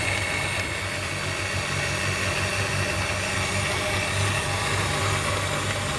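Vitek countertop blender running steadily on speed 1, its motor giving a loud even whir with a low hum as it purées kiwi and lime with sugar and water.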